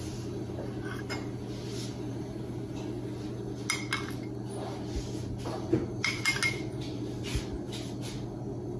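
Metal spoon clinking against ceramic dishes while spooning butter glaze: two sharp clinks about halfway through, then three quick ones and a last one near the end, over a faint steady hum.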